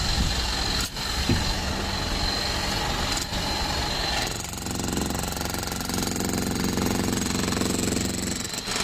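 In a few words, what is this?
demolition hammer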